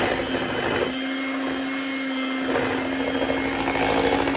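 Electric hand mixer running steadily, its beaters whipping whipped cream into banana pudding in a stainless steel bowl.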